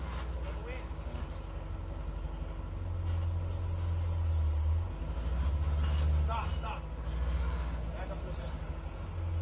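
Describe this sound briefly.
Jeep-bodied rock crawler's engine running and revving in uneven surges as it works its way up a boulder ledge, with voices talking in the background.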